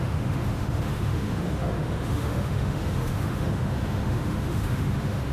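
Water sloshing and lapping as two people swim in an indoor pool, with a steady low rumble underneath.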